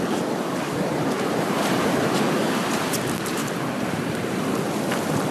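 Surf washing steadily onto a beach, with wind on the microphone and brief crackles now and then.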